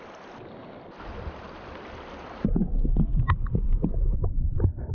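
Steady hiss of rushing stream water, which about two and a half seconds in switches abruptly to the muffled low rumble and irregular clicks and pops of a camera submerged in the stream.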